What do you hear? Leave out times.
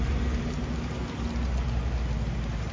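Batter and oil frying in a hot dimpled cake pan over a steady low rumble of street traffic.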